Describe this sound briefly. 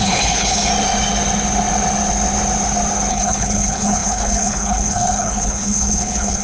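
The last container wagons of a freight train roll over the level crossing.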